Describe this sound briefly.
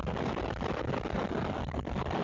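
Motorcycle running at road speed on a gravel road, mixed with heavy wind noise on the microphone and tyre rumble; a loud, steady roar throughout.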